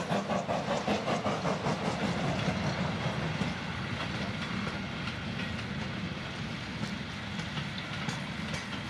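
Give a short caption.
Two FS steam locomotives, 625 100 and 880 051, double-heading a passenger train past, their exhaust chuffing in fast, even beats.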